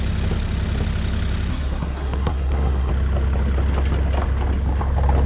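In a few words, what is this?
excavator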